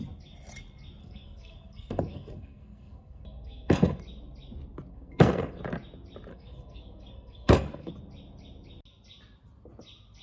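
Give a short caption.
Knocks and clunks of a rusty metal lamp base and its glass globe being handled and set down during disassembly, about a dozen sharp strikes at irregular intervals.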